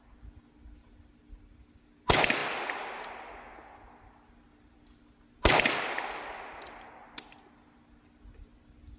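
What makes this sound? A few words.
revolver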